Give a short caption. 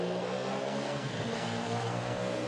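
Engine sound of a revving vehicle, used as the motos.net logo intro, with pitch rising and falling as it goes.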